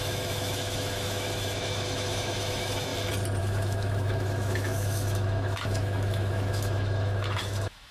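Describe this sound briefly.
Bench pillar drill running with a steady motor hum while its bit cuts into a stack of steel strips.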